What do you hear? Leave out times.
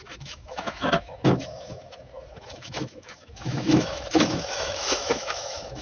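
Irregular metal clanks and knocks as heavy steel suspension parts are handled and fitted on a truck chassis.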